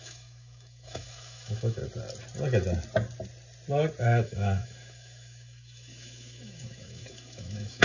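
Pancakes frying in a hot pan, giving a steady faint sizzle, with a sharp knock about a second before the end.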